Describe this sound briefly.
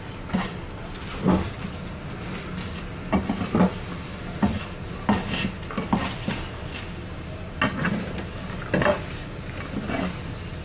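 A wire-mesh strainer ladle stirring wet raw peanuts through hot salt in a black kadai, dry-roasting them.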